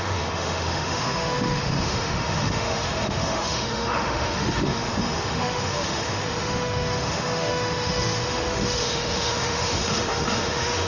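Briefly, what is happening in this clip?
Steady engine hum carrying a faint held tone, with a few light clicks.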